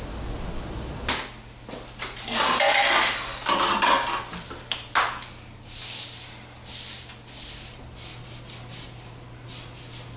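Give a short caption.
A felt-tip marker writing on sheets of paper on a wooden table, heard as a run of short scratchy strokes, after a rustle of paper being handled.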